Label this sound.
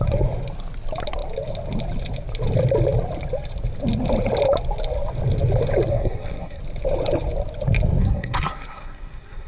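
water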